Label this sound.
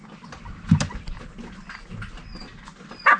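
quail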